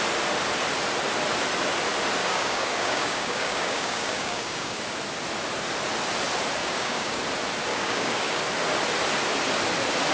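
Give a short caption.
Sea water rushing steadily along the hull of a cruise ship under way.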